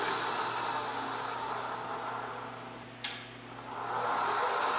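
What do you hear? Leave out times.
Drill bit in a milling machine cutting into steel square receiver-hitch tubing, a steady grinding of metal over the hum of the machine's motor.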